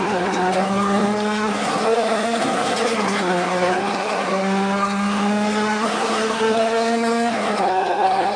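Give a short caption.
Volvo 242 rally car's engine, heard from inside the cabin, pulling hard on a gravel stage, its pitch climbing and dropping back with each gear change.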